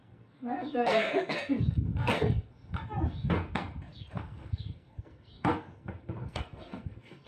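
A girl coughing and making voice sounds, then sharp knocks of a plastic water bottle being flipped and landing on a table, the clearest about halfway through and again near three-quarters of the way in.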